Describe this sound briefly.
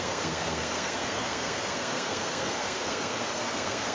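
Steady rushing of a small waterfall or forest stream running over rocks, an even hiss with no let-up.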